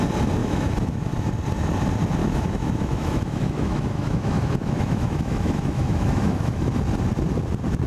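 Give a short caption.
Honda CBR500's parallel-twin engine running at a steady cruise, under loud wind rush on the microphone.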